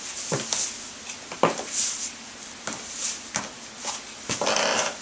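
Stiletto high heels stepping on a ceramic tile floor: a few sharp, irregular clicks, with a brief rustle about four and a half seconds in.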